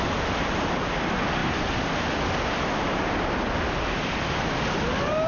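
Whitewater rapids rushing loudly and steadily around an inflatable raft, with wind on the microphone. Near the end a person's voice rises into a long held shout.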